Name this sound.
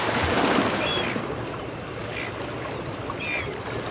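ocean waves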